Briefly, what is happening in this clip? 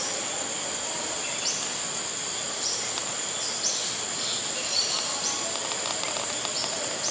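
Tropical rainforest insect chorus.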